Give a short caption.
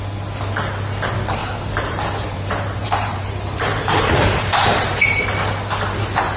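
Table tennis balls clicking off bats and tables in rallies, irregular quick clicks from more than one table at once.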